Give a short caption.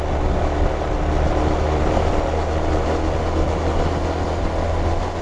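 Honda Super Cub 110's air-cooled single-cylinder four-stroke engine and exhaust running steadily as the bike cruises along the road, heard from the rider's seat.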